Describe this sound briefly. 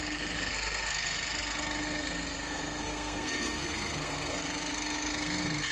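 Otis drum-type kitchen lift's winding drum turning under power, its drive running with a steady hum and hiss.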